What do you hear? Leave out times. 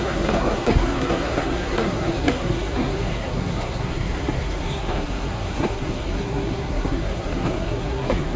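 London Underground train running into the station, its wheels clicking and clattering over rail joints and pointwork.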